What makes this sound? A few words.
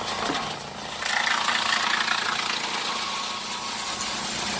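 wood chipper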